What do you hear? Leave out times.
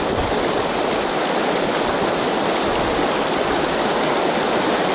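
Rushing water of river rapids, a steady loud wash with irregular low rumbles on the microphone.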